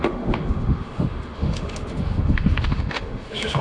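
Scattered light clicks and knocks of a socket and cordless impact wrench being handled and fitted onto a car's wheel bolt, before the wrench is run.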